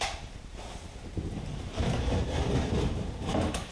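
Handling noise inside a cardboard shipping box as a cable is pulled out: rubbing and rustling against the cardboard and packing, with a short click just after the start and a sharper knock near the end.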